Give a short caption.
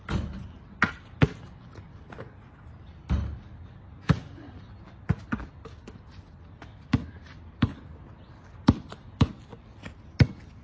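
A basketball bouncing on an asphalt driveway.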